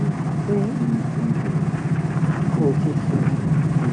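Indistinct, murmured speech over a steady low hum.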